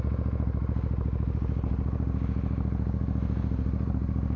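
Royal Enfield Super Meteor 650's parallel-twin engine idling steadily at a constant pitch, left running after starting.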